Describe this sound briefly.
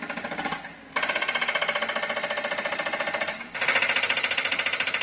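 Komatsu PC78US mini excavator running, its steady machine note dipping and rising.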